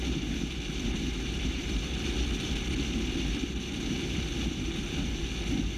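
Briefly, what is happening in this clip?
The 8.1-litre big-block V8 MerCruiser 496 HO engine of a Warlock 25 SXT catamaran running steadily under way. Hull water noise and wind on the deck-mounted microphone are mixed in with it.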